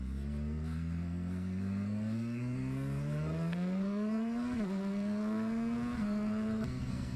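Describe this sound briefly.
Suzuki GSX-R750's inline-four engine pulling hard up through the revs.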